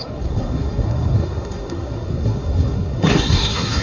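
Car engine starting and running with a low rumble, with a brief louder noise about three seconds in.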